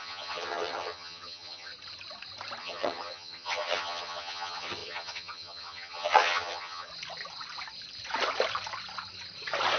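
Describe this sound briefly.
Water sloshing and trickling in irregular surges as a person moves about in a small pool.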